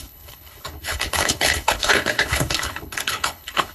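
Tarot cards being shuffled by hand, a rapid run of papery clicks and snaps that is thickest between about a half and two and a half seconds in, then cards laid down on a wooden table near the end.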